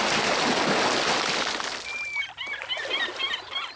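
Logo sting: a rushing whoosh of noise that fades out about halfway through, followed by a run of short bird chirps.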